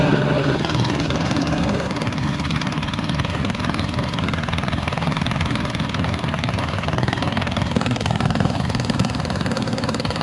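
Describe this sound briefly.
The single-cylinder diesel engine of a two-wheel walking tractor chugging steadily while it hauls timber, its drive wheel churning through mud.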